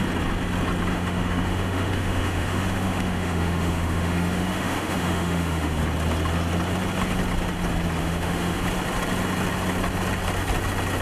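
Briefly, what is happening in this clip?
Kubota DC-70 rice combine harvester's diesel engine and threshing machinery running steadily while cutting rice, a loud constant mechanical hum with a low drone.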